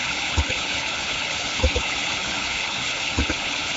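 Steady microphone hiss with a few soft, short clicks spread through it, about one every second or so, likely computer mouse button presses.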